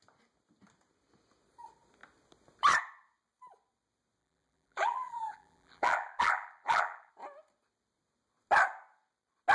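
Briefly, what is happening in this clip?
A Pomeranian yapping, demanding to be let outside. The high, sharp barks come singly and in quick runs of three to five, with a few brief whines between them.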